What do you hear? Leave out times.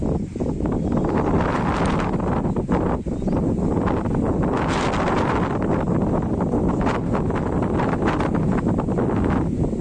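Strong, gusty cyclone wind buffeting the microphone, with trees and leaves rustling.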